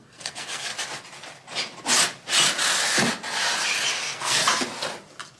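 Cardboard box being opened and slid off its cardboard packing insert: cardboard scraping and rubbing, loudest in the second half, with a sharp knock near the start.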